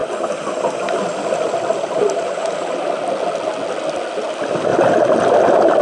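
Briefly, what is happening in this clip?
A scuba diver's exhaled bubbles gurgling out of the regulator, heard through a camera's underwater housing.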